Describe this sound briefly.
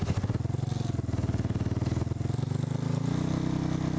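Off-road vehicle engine running under way across rough ground.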